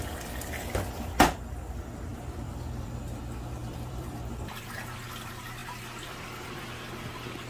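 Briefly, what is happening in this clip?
Portable top-loading washing machine.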